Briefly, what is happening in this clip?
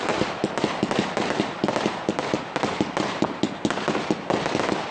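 Fireworks display firing continuously: a dense run of bangs and crackling from aerial bursts.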